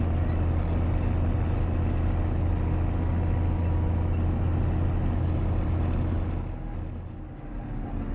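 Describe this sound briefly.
Mercedes-Benz MB Trac 1600's six-cylinder turbo diesel engine running steadily while driving, heard from inside the cab with the roof hatch open.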